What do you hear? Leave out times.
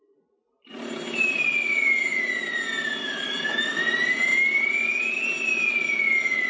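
Fire alarm sounder going off.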